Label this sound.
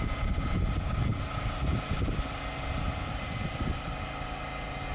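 machine hum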